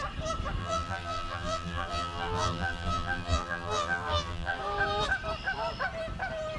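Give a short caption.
A flock of Canada geese honking, many calls overlapping.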